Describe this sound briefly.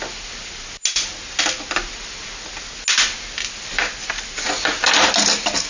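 Flush cutters snipping the excess resistor leads off a circuit board.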